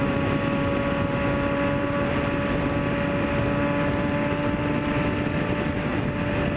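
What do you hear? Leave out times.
Motorcycle engine running at a steady highway cruise, a constant hum of unchanging pitch, with heavy wind and road noise over it.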